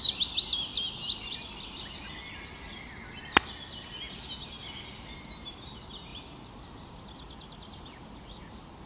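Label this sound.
tapping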